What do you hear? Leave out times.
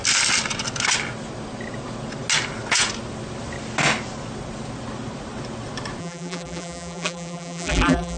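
Small Phillips screwdriver and screws being worked into the metal heatsink assembly of a Radeon HD 4870 video card: scattered, irregular clicks and light taps of tool on screw and metal.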